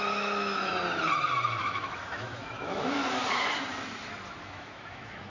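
Modified Toyota 86 doing a burnout: the engine is held at high, steady revs with tyres spinning, then the revs drop about one and a half seconds in. A second burst of rising engine noise and tyre screech follows around two and a half to three and a half seconds in, then it settles to a lower, steadier running sound.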